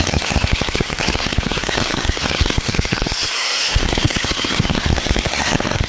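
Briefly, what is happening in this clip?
Bosch Bulldog rotary hammer drilling into a concrete slab.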